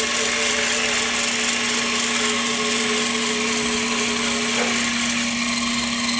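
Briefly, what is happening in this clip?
Electric motors and gearboxes of a remote-control CAT 5110B model excavator whining as it drives on its tracks and works its boom, the pitch shifting as the motors change speed.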